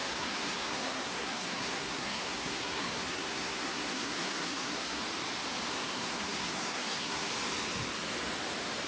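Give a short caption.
Potem Falls, a waterfall: a steady, loud, even rush of falling water.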